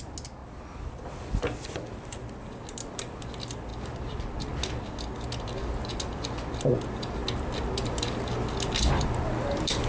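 Steel wrench working the nuts on a Harley-Davidson transmission's kickstarter cover: scattered light metallic clicks and taps, with a few louder knocks, over a faint steady low hum.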